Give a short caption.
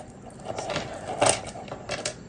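Silver-tone metal Otazu charm necklace clinking and rattling against itself and the tabletop as it is handled and laid out: an irregular run of small metallic clicks.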